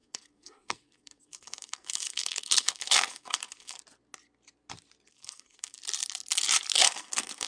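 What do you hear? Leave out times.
Foil trading-card pack wrappers crinkling and tearing, and glossy chrome cards being slid and thumbed through in the hands.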